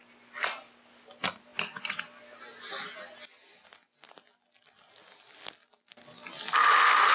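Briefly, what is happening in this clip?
Cordless drill with an eighth-inch bit drilling a hole in the top-frame tubing, in two runs.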